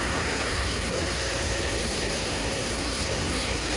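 Rain falling in a steady, even hiss.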